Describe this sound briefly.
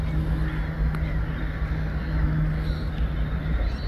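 A flock of waterbirds calling, with short scattered calls rising and falling over a steady low hum and a low rumble.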